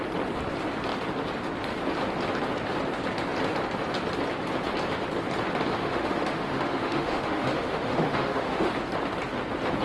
Bickendorf, Köln, Deutschland - cologne, backyard factory hall, april rain
Inside a factory hall. The sound of different states of rain pouring on the roof top. Some high heel boots steps on the concrete floor.
soundmap d - social ambiences and topographic field recordings